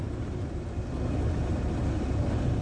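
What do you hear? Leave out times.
Steady low rumble of a G12 diesel-electric locomotive heard from inside its cab while under way.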